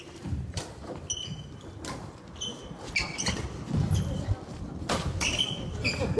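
Badminton doubles rally: several sharp smacks of rackets striking the shuttlecock, the loudest about three seconds in, mixed with short high squeaks of shoes on the wooden gym floor.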